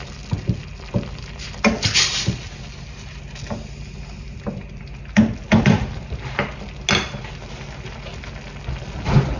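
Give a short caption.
A utensil stirring food in a frying pan: irregular knocks and scrapes against the pan, with a few short bursts of sizzling.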